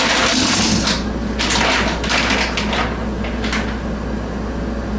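Plastic bag rustling and crinkling as it is handled, loudest in the first second, then scattered crackles for a few seconds more.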